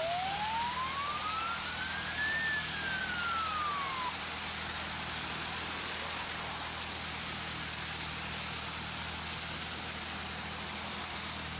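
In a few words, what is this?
fire engine siren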